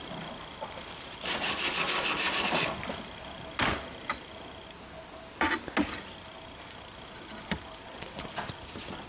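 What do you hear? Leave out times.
Hand wire brush scrubbing a copper battery-cable lug in several runs of fast back-and-forth strokes, cleaning off the oxidation left by torch heating during soldering.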